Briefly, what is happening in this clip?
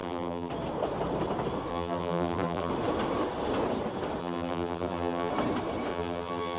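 Ffestiniog Railway narrow-gauge carriages running along the track, heard from an open carriage window: a steady rumble with wheels clicking over the rail joints.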